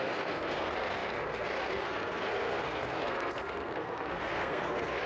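Steady rush of wind and road noise from riding fast along a street on an electric two-wheeler, with no engine note.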